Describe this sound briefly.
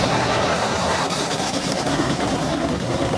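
Monster truck engines idling steadily.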